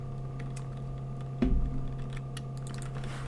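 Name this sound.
computer keyboard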